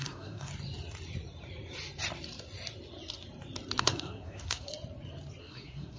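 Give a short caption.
A cat gnawing a leg bone: faint chewing broken by a handful of sharp crunches.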